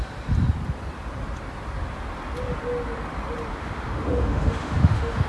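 A bird cooing faintly in the middle: a short run of about five low, hoot-like notes, over a steady low rumble on the microphone.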